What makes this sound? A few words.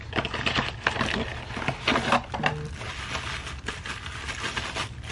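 packaging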